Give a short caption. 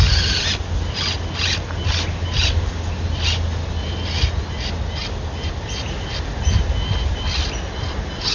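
Axial SCX24 Deadbolt micro RC crawler climbing over rock: its small electric motor and gears running under a low rumble, with the tyres and chassis knocking and scraping on the stone in many irregular short clicks.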